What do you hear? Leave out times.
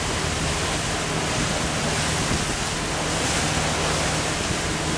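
Wind and rushing water on a sailboat heeled and sailing hard through choppy water, with spray coming over the bow. The noise is steady with occasional surges. A steady low hum runs underneath.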